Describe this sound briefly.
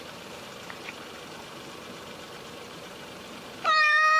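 Hungry ginger stray cat meowing.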